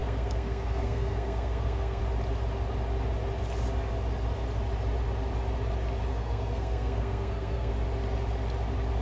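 Steady low background hum with a constant faint tone in it, like a running air conditioner or fan; no distinct events, only a couple of faint ticks.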